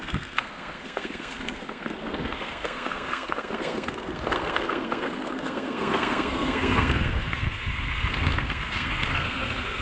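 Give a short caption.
Mountain bike riding a dirt and grass trail: wind buffeting the microphone over tyres rolling and crackling on dirt, with a few knocks.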